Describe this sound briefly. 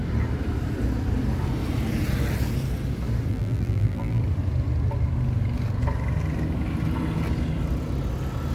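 Engine and road noise from a moving vehicle in city traffic.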